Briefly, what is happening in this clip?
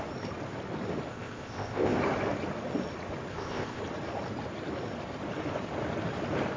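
A swollen river rushing steadily over rocks, with several short splashes and sloshes as a person wades waist-deep through the current.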